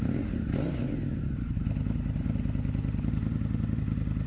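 Indian FTR1200's V-twin engine running with its muffler removed, exhaust passing only through the pre-muffler, giving a nice and deep grumble. It is revved briefly in the first second and a half, then settles back to a steady idle.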